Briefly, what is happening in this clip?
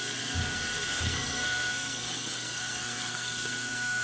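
Steady hum with a constant high whine from the powered-up Royal Master centerless grinder.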